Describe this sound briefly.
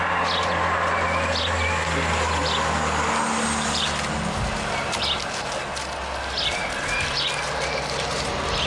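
Motor vehicles passing nearby.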